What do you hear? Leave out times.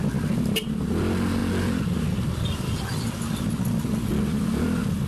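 Motorcycle engine running steadily at low speed in slow street traffic.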